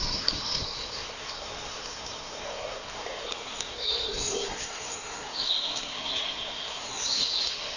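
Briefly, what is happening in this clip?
Birds chirping in short clusters of high calls. A few sharp clicks, a spoon knocking against the plastic dessert cups, sound as cake crumbs are spooned in.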